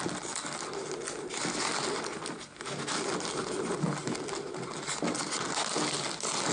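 Thin clear plastic bag crinkling as hands open it and handle it, with small scattered clicks; it is busiest about five and a half seconds in.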